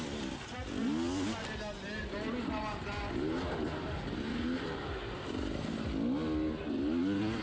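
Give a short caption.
Two-stroke enduro motorcycle engine revving hard under race riding, its pitch climbing and dropping back in repeated sweeps as the throttle opens and shuts through gears and corners.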